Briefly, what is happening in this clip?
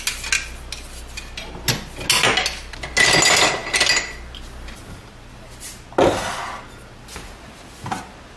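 Kitchenware being handled and put away: an irregular string of clatters, knocks and clinks from pots, lids and utensils.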